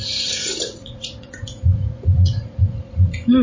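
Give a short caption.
Close-up eating sounds of noodle soup: soft rhythmic chewing throughout, a few short slurps, and light clinks of the spoon against the bowl.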